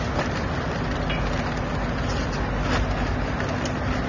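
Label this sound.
strapping tool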